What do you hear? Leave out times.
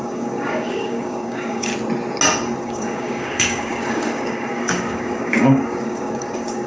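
Metal fork clinking and scraping against a plate as food is picked up. There are several sharp clinks.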